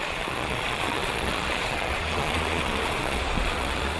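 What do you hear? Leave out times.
Jeep Grand Cherokee Trailhawk driving through a muddy water crossing: a rush of splashing, churning water over a low engine sound, growing louder as it goes.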